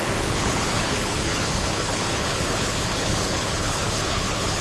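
Steady rush of water from a fire truck's aerial ladder nozzle spraying and falling onto the road, with a low steady hum of the fire truck's engine underneath.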